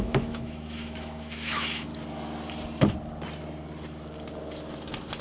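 A plywood panel being handled against a wooden chicken-coop frame: a few light knocks at the start, a short scrape near two seconds, and one sharp wooden knock about three seconds in. A steady low hum runs underneath.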